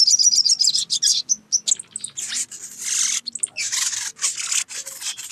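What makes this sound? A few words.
sunbird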